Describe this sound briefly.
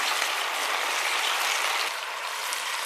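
Fish sizzling in a spicy sauce in a metal wok, with a ladle clinking against the pan now and then.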